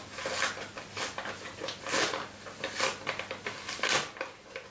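Paper envelope being opened by hand: a series of short paper rustles and crinkles, the loudest about two seconds in and again about four seconds in.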